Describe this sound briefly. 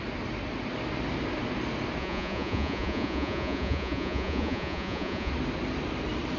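Diesel coaches running and manoeuvring in and out of bus terminal bays, under a steady hiss of rain, with a low engine rumble that swells at times.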